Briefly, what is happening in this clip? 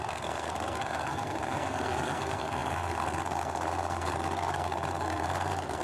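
Monster truck engine running steadily at low revs as the truck creeps forward.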